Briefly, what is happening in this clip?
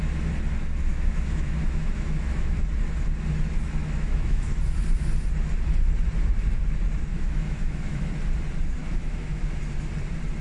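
Scania L94UB single-deck bus on the move, heard from inside the cabin.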